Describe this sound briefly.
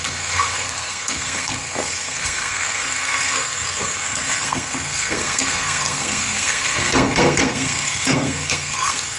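Cauliflower, peas and masala sizzling in oil in a kadai while a flat metal spatula stirs and scrapes through them.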